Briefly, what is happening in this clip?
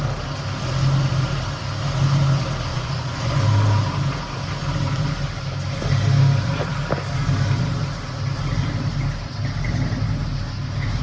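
A 350 V8 with Ram Jet TPI fuel injection idling steadily.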